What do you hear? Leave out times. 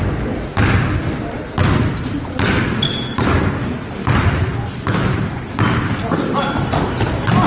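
A basketball bouncing on a hardwood gym floor again and again, with voices and short high squeaks echoing in a large gym.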